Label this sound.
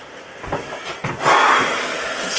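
sink tap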